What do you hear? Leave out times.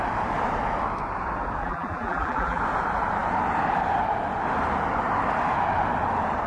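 Jet engines of a Boeing 777-300 airliner running at taxi power as it rolls past: a steady rushing noise that swells and eases slowly.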